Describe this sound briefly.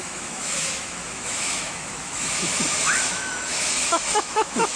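Cars passing on the road over the steady rush of a large fountain's water jets.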